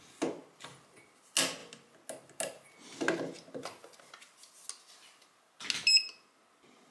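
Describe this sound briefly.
Irregular metallic clicks, clinks and knocks of a Stgw. 57 rifle trigger housing being handled and clamped in a bench vise.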